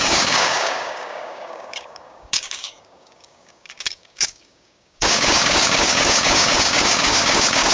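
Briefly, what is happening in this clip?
Grand Power K100 semi-automatic pistol fired in fast, unbroken strings of 9 mm L7A1 Hinterberger rounds during a 1,000-round reliability test.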